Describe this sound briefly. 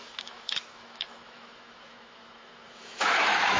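A few light clicks as the ignition key is handled.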